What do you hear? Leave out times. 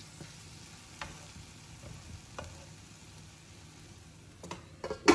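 Mushroom masala sizzling in a pan as a wooden spatula stirs it, with light taps and scrapes of the spatula.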